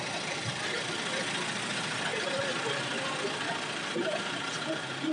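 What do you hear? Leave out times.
Street ambience: a steady hum of vehicle noise, with voices of people nearby talking.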